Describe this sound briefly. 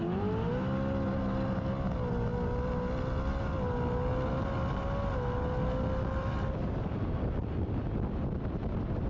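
Twin-turbo Ford Coyote V8 in a race-built F-150 truck. The revs fall and hold low and steady.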